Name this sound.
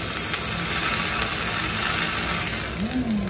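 sizzling oil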